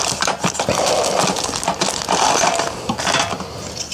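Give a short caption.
Small paper-and-tinder fire crackling and crinkling as it burns.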